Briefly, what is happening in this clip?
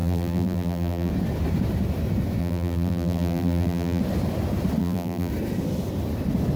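Fully loaded freight cars, tank cars and covered hoppers, rolling past on steel rails: a steady heavy rumble of wheels on track with a continuous clicking over the rail joints.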